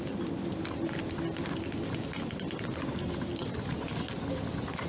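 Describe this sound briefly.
Nylon military pouches and a plate-carrier vest being handled and packed.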